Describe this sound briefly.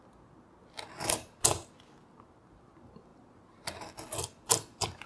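Small hand carving gouge slicing shavings from a walnut stool seat.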